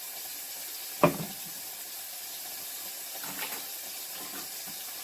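Beef brisket searing in a hot oiled pot, with a steady sizzle. A sharp knock comes about a second in, and a few lighter knocks follow later.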